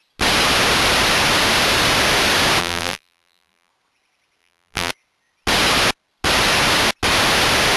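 Loud static hiss in the Scoutguard SG 520 trail camera's audio, switching on and off abruptly: a brief burst, one lasting nearly three seconds, then four shorter bursts, with quiet gaps between.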